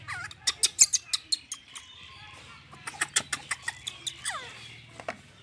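Small milk carton and plastic feeding bottle being handled and squeezed: quick runs of sharp clicks and crackles, loudest a little after half a second in and again a couple of seconds later. A few short high squeaks that slide down in pitch come between them.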